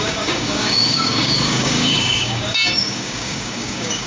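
Busy street-market background of voices and road traffic, with one sharp knock a little under three seconds in.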